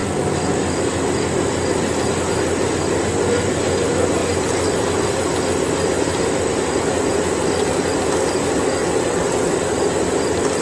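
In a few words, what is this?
diesel locomotive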